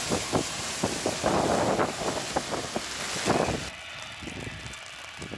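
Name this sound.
wind noise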